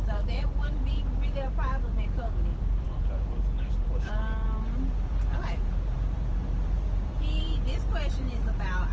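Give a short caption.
A man talking inside a moving semi-truck cab, over the steady low rumble of the truck's engine and road noise at highway speed.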